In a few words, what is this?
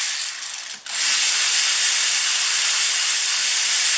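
power tool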